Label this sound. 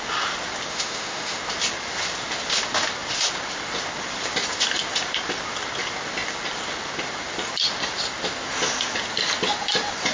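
ratchet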